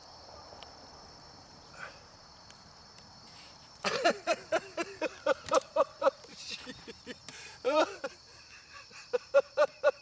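Crickets chirring in a steady high drone. From about four seconds in, two runs of short, quick vocal sounds, about four a second, rise over the insects.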